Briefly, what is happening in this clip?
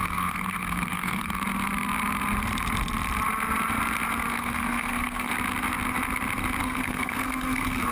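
Racing kart's two-stroke engine heard onboard, running hard with its pitch rising and falling as it accelerates and lifts for corners.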